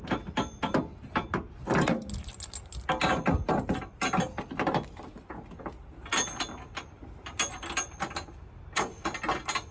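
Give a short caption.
Steel chain rattling and clanking against metal as it is handled and hooked up, a long irregular run of sharp clinks and knocks.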